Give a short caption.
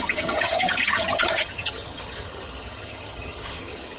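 Steady high-pitched chirring of crickets.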